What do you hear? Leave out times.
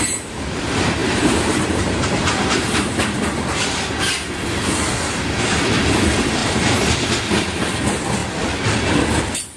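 Freight train cars rolling past close by: a steady rumble and clatter of steel wheels on the rails, with rhythmic clacking over the rail joints.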